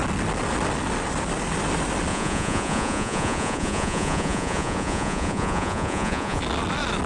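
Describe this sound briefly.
Steady rushing wind buffeting the microphone of a moving camera, over road and traffic noise.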